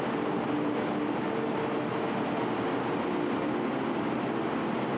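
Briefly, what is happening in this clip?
Kyushu Shinkansen 800 series train standing at the platform: a steady hum and whir from its onboard equipment.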